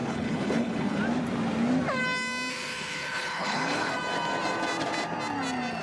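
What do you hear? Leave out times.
Demolition derby car engines running and revving with the knocks of collisions, over crowd noise.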